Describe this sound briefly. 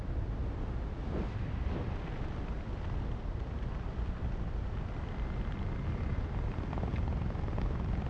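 Wind rushing over a helmet-mounted camera's microphone under an open parachute.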